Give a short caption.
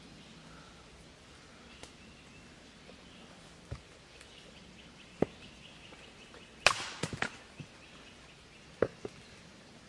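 Cedar being split for kindling on a chopping stump.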